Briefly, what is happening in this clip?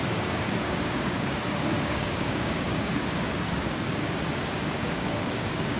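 Waterfall and white-water rapids rushing over rock ledges: a steady, even rush of falling water.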